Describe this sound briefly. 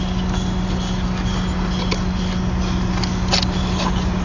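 Scattered small clicks and light plastic-and-metal handling noises as a multi-wire connector and needle-nose pliers are worked inside an opened instrument housing, over a steady low hum.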